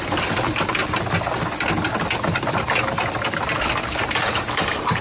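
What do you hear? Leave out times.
A flock of domestic pigeons pecking feed off a hard floor: a dense, rapid, uneven patter of beak clicks, with some low cooing underneath.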